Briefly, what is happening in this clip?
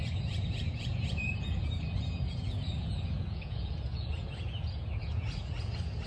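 Small birds chirping and twittering, with a few short whistled notes, over a steady low outdoor rumble.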